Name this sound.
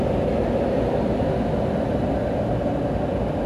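rain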